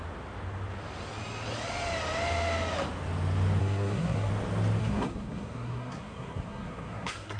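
A power drill runs for about two seconds, its motor whine wavering in pitch, then stops abruptly. A few sharp clicks follow, over a steady low rumble.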